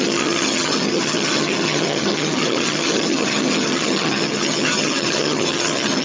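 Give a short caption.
Goods train of covered box wagons rolling past close by: a steady rumble and rattle of wagon wheels on the rails with clickety-clack over the rail joints.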